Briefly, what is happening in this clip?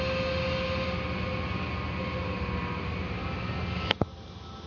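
Automatic car wash heard from inside the car.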